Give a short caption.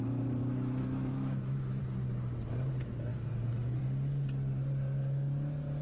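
Alfa Romeo GT 1600 Junior's twin-cam four-cylinder engine pulling under way, heard from inside the cabin.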